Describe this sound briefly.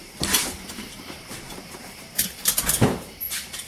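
Things being moved about by hand inside a car's footwell: a string of short knocks and rattles.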